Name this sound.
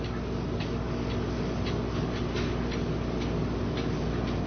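cuckoo clock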